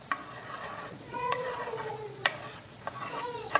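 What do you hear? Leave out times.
A spoon stirring beef, bitter gourd, onions and tomatoes frying in a pot, with repeated clinks and pitched scrapes against the metal over the sizzle of the oil.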